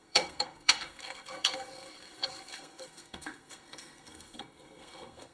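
Steel front axle shaft being slid into a Dana 25 axle housing and steering knuckle: light metal-on-metal clinks and scrapes as it goes in, strongest in the first two seconds and fainter after.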